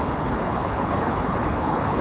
Contención Island Day 41 inner southwest - Walking to the sounds of Contención Island Day 41 Sunday February 14th
The Drive Westfield Drive Fernville Road Park Villas
Road noise
drifted in on the wind
Little moves
in the cold-gripped cul-de-sac